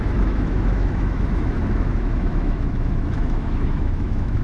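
Steady wind buffeting and road noise on the microphone of a moving Italika DS 150 scooter, loud and rumbling with no clear engine note standing out.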